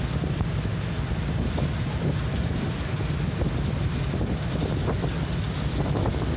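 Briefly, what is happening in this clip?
Steady low drone of a motor boat's engines heard from on board, with wind buffeting the microphone.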